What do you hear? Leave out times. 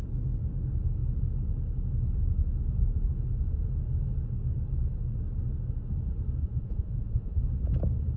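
Car driving slowly, a steady low rumble of engine and road noise heard from inside the car, with a few faint clicks.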